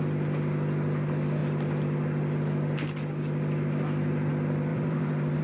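Steady low electrical hum with several pitched tones, like a fan or appliance motor, with a few faint high chirps and a single soft tap about two and a half seconds in.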